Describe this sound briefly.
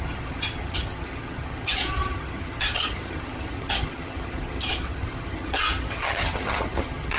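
Metal spoon clinking and scraping against a large stainless-steel pot and steel baking trays in irregular clinks, some ringing briefly, as filling is spooned onto stuffed eggplants and the trays are shifted. A steady low hum runs underneath.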